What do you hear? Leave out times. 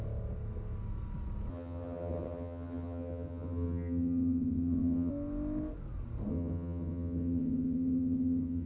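Car engine heard from inside the cabin, climbing in pitch under acceleration and dropping at each gear change, several times over, above a steady low road rumble.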